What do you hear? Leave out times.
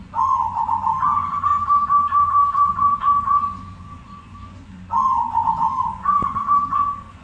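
Caged zebra doves (perkutut) answering each other with rapid, pulsing coos.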